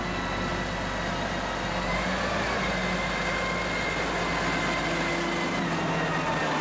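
Valtra tractor's diesel engine running steadily as the tractor drives slowly past close by. A steady whine sits over the engine and rises slightly in pitch about two seconds in.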